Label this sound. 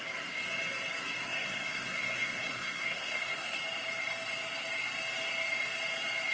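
machine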